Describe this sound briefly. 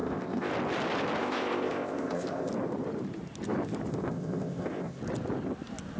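Wind buffeting the camera microphone, a loud, steady rumbling rush.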